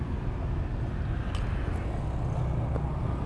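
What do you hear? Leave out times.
Steady low outdoor rumble of roadside background noise.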